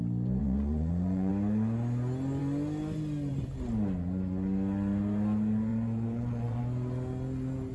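Suzuki Wagon R's three-cylinder engine through a straight-pipe exhaust, heard from inside the cabin while driving. The revs climb for a few seconds, drop sharply at a gear change about three seconds in, then hold steady and ease off near the end.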